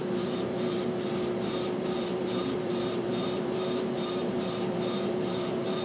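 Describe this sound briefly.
Laser engraver raster-engraving a wooden drumstick turning on a rotary attachment.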